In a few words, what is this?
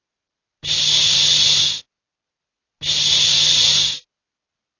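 voice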